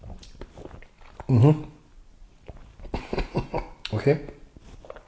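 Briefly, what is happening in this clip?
A man coughing and clearing his throat in short bursts.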